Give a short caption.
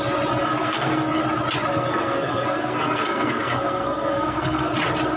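Caterpillar hydraulic excavator's engine running steadily while it digs.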